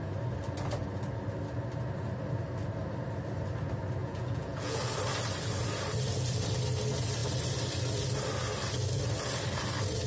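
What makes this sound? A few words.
tap water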